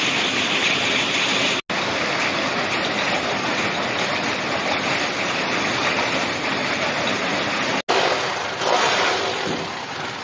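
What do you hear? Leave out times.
Steady hiss of rain falling on leaves and corrugated metal roofs.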